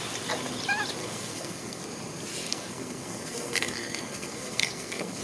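Macaques giving a few short, high squeaky chirps: one curved chirp just after the start and another about a second in, then several short sharp squeaks in the second half, over steady background noise.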